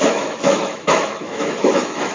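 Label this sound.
knocking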